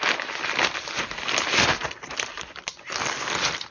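Clear plastic zip-top bag crinkling and rustling as hands handle it at its top, a dense crackly sound throughout.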